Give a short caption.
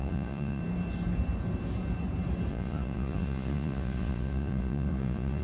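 Diesel-hauled commuter train of bi-level passenger cars rolling through a level crossing, its wheels squealing on the rails with a steady high tone over the rumble.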